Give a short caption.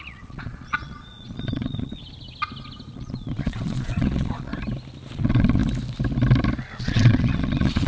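Wind rumbling on the microphone of a camera carried on foot.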